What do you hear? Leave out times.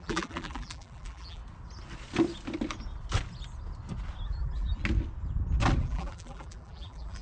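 Scattered knocks, clatters and rustles of rubbish and plant pots being picked up and dropped into a plastic sack.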